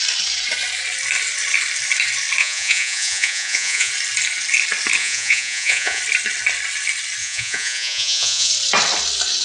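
Chicken breast slices frying in hot oil in a cast iron pot: a steady sizzle with many small crackles, and a pepper mill being twisted over the pan. A louder crackle stands out near the end.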